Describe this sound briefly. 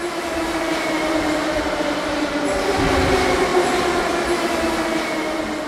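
Subway train arriving and slowing to a stop, its motor whine falling steadily in pitch as it brakes.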